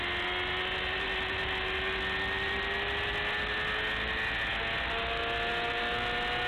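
600 cc racing motorcycle engine running hard at high revs. Its pitch climbs slowly as the bike accelerates, then dips slightly at the very end.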